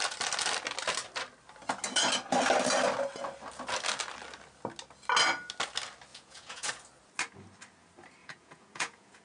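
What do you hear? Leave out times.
A packet of chicken nuggets crinkling and rustling loudly as hands grip and tear it open.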